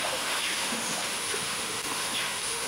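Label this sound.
animal call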